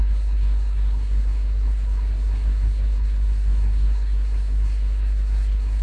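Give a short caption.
Steady low hum of background noise in a voice-over recording, with no speech and no distinct events.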